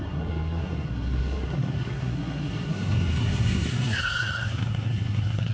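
Motorcycle engine growing louder as it approaches, then a short tyre squeal about three and a half seconds in as it brakes to a stop, followed by the engine idling.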